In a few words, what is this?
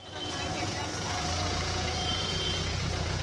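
vehicle horn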